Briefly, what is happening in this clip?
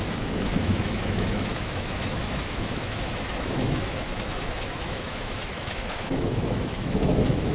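Heavy rain pouring steadily.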